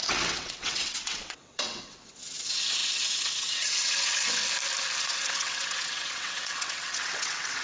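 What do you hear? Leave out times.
A few scattered knocks and clicks.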